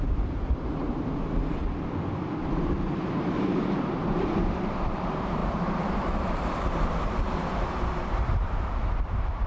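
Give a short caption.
Tram running along its tracks: a steady low rumble of wheels on rails and motor.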